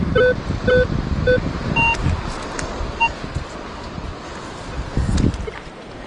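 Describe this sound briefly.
Metal detector audio signalling over wet beach sand.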